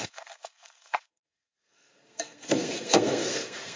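Handling of glue-pull dent-repair tools at a car door: a few light clicks in the first second, a break of dead silence, then a noisy stretch with a couple of knocks.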